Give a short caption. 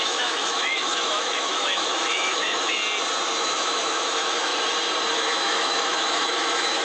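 Business jet's engines running: a loud, steady rush with a thin high whine held on one pitch, and a voice faint beneath it.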